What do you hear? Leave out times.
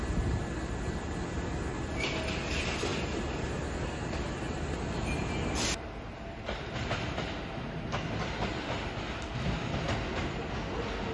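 Kintetsu electric train running on the rails as it approaches the platform: a steady low rumble with some clatter of wheels over the track.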